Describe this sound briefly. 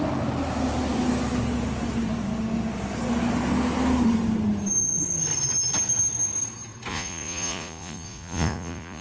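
Natural-gas automated side-loader garbage truck, its engine revving up and falling back in pitch several times as it moves along and pulls up to a trash cart.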